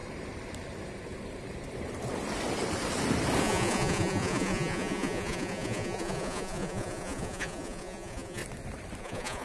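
Sea waves washing on the shore. One surge swells up about two seconds in and dies away by about seven, with a few faint light clicks near the end.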